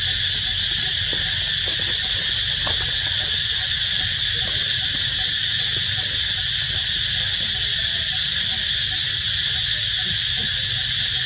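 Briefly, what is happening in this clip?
Loud, steady chorus of insects: a continuous high buzzing drone that holds at one level without a break.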